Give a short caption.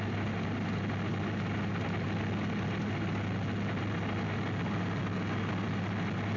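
Supercharged GM 3800 V6 with headers and a catless downpipe accelerating hard at full throttle through the gears, heard from inside the cabin.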